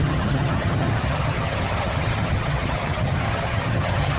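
Ocean surf washing in steadily, with wind buffeting the phone's microphone in uneven low gusts.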